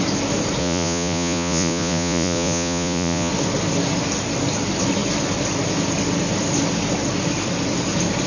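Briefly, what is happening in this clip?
Steady hiss of running water from an aquarium filter, with a faint low pump hum underneath and a couple of faint taps.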